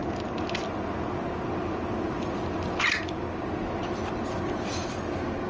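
A pet parrot gives one short, sharp chirp about two and a half seconds in, over a steady faint room hum, with a few faint clicks near the start.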